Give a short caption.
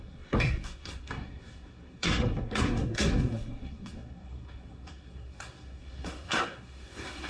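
Wooden knocks and bangs from the timber framing of a garage wall being worked by hand.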